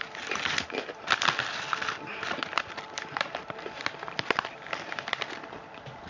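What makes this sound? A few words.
chip crunching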